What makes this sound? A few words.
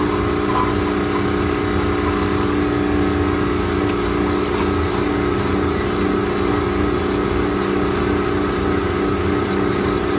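coffee maker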